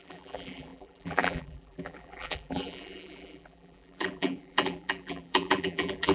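Small hard objects being handled and rummaged through on a shelf: scattered light clicks and knocks, a short rustling scrape about three seconds in, then a quick run of rattling clicks through the last three seconds.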